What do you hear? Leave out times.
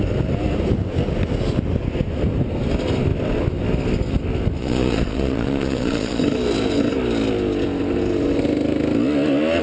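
Dirt bike engine under way, revving up and falling back again and again as the rider opens and closes the throttle and shifts over rough ground. A steady low rumble of wind on the camera runs underneath.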